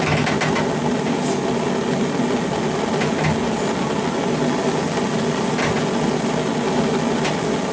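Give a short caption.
A steady hum with several tones in it, broken by a few sharp clicks and small cracks as a heated palette knife is worked into the animal-glue seam between a double bass's back and ribs, prying the joint apart.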